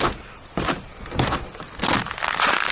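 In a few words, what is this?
footsteps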